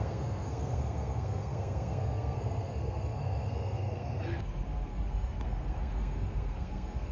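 Train running on an elevated railway: a steady low rumble with a faint high whine over it that stops abruptly just under four and a half seconds in, after which the low rumble continues.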